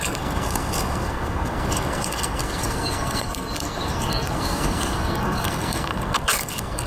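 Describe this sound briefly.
Ferrocerium fire steel scraped hard with a striker to throw sparks onto a feather stick and tinder.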